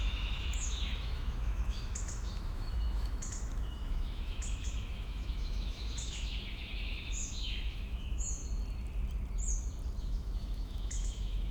source of the river Wuhle, light flow of water, spring forest ambience, an aircraft
(SD702, AT BP4025)
Ahrensfelde, Germany, 28 March 2015, 15:20